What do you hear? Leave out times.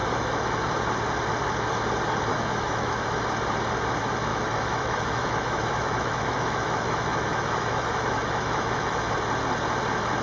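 Fast river water rushing.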